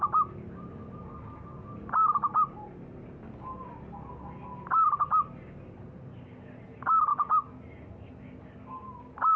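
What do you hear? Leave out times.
Zebra dove (perkutut) cooing.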